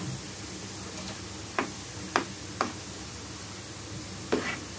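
Besan-coated peanuts deep-frying in hot oil in a pan: a steady sizzle, with four sharp clicks, three close together in the middle and one near the end.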